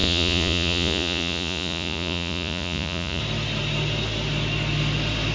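Salvador Superpush 300 optimizing crosscut saw running steadily, a constant machine whir with no cut heard. A low hum joins in about three seconds in.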